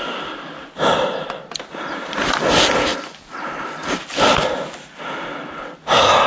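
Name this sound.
breathing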